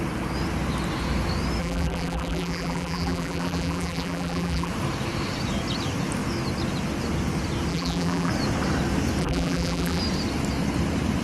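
Small birds chirping in scattered short, high notes over a steady low outdoor rumble.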